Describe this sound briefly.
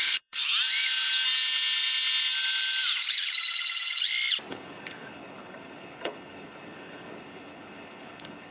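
Milling machine end mill cutting the side of a metal block.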